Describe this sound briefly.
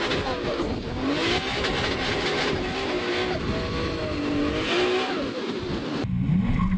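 Turbocharged S54 straight-six of a 1250 hp BMW E30 revving hard through a drift, its pitch rising and falling with the throttle.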